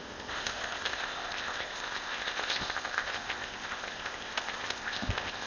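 Rice-and-tapioca fritters frying in hot oil in a pan: a faint, steady sizzle with scattered small pops and crackles.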